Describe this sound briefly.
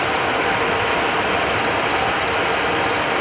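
Crickets chirping in a rapid pulsing trill over the steady hum and rush of a JR Freight EF210 electric locomotive waiting at the platform.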